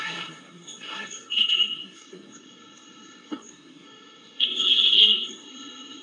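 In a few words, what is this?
toot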